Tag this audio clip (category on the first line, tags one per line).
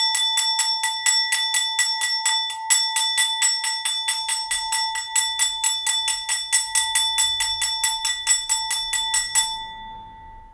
Sound effects > Other
Rode
indoor
individual
single
XY
stemware
clinging
NT5
person
cling
wine-glass
glass
solo-crowd
applause
Tascam
FR-AV2